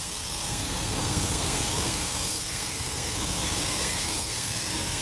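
Air-fed, gravity-cup paint spray gun hissing steadily as it sprays paint along a car's side panels.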